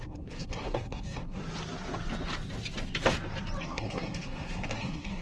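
Birds calling around a poultry coop, with scattered clicks and knocks over a steady low hum.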